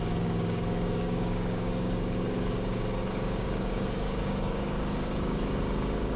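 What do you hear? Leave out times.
The 1980 Chevy K20's Quadrajet-carbureted engine pulling the truck along at highway speed, heard inside the cab.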